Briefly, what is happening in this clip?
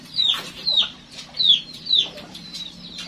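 Chickens calling.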